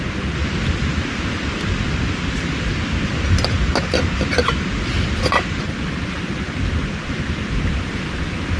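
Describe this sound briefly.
A few light clicks and clinks of a Primus canister backpacking stove being unpacked and set up.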